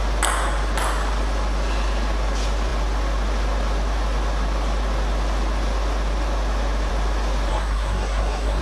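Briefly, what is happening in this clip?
Table tennis ball clicking off paddles and table in rallies.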